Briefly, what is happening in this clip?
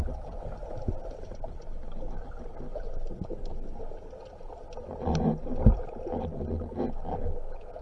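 Underwater sound picked up by a camera in its housing while swimming: a muffled rush of water that swells and fades, with a low rumble and scattered sharp clicks.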